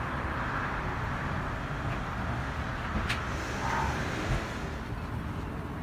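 City street traffic: a steady hum of passing cars, with a sharp click a little past the middle and a short thump soon after.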